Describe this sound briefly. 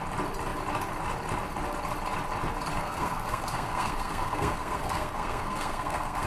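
Daiichi Seiko high-speed line recycler hand-cranked steadily at speed, its geared spool spinning as it reels in fishing line: a continuous mechanical whir.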